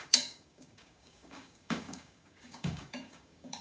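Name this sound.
spoon and pot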